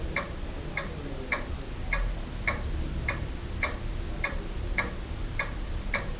Meadow Way, Didcot, UK - front room ambience ...
front room ambience ... recorded with olympus ls 14 integral mics ... ticking of a wall mounted pendulum clock ... my last visit to what was our family home ... my brother and myself had spent sometime together clearing the remnants ... here's to jack and babs ... no sadness in our memories of you ... bless you folks ...